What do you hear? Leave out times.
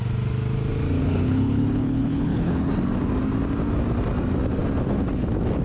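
Benelli TRK 702's parallel-twin engine pulling along a winding road, its pitch rising and falling several times as the rider speeds up and eases off through the bends, over a steady rush of wind and road noise.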